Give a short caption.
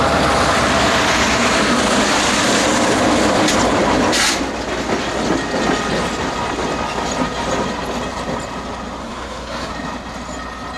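Freight train rolling past on diesel locomotives and freight cars.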